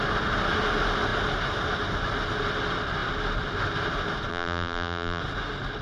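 Sport motorcycle riding along at road speed: a steady rush of wind and road noise over the bike-mounted camera, with the engine running underneath.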